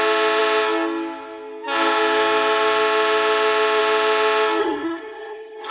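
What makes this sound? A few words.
goal horn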